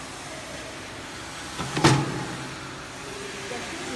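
Hydraulic punching press striking once about two seconds in, a sharp thud with a short low rumble as the punch head comes down through the stack of plastic bags, over the steady hum of the running machine.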